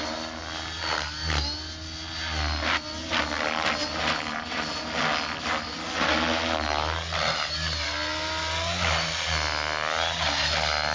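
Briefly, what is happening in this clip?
Align T-Rex 550 radio-controlled helicopter in flight, its rotor and motor whine rising and falling in pitch again and again as it manoeuvres.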